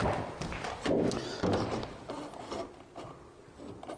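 A few soft knocks and taps, the loudest right at the start, over quiet room tone.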